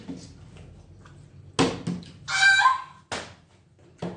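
A partly filled plastic water bottle thunking onto a wooden tabletop several times as it is flipped, with a short high-pitched cry between the knocks.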